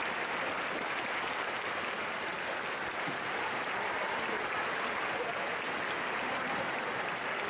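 Spectators applauding steadily.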